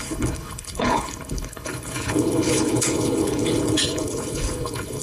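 Chicken pieces in spiced broth bubbling gently at a simmer in an enamelled braising pan, with a sharp knock about a second in and two lighter clicks around three and four seconds in.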